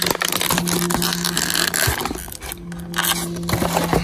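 Clear plastic blister tray crackling and clicking as it is handled, busiest in the first couple of seconds and then a few scattered clicks. A steady low hum runs underneath.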